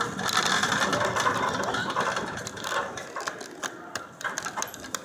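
Metal shopping cart being pushed across a store floor, its wire basket and casters rattling and clicking. Louder for the first few seconds, then quieter from about three seconds in.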